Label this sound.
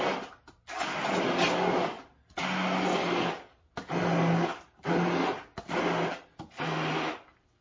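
immersion blender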